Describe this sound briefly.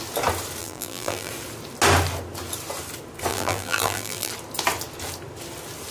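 Wooden spatula stirring a thick dry-fruit and sugar-syrup mixture in a stainless steel kadhai, with irregular knocks and scrapes of the spatula against the pan.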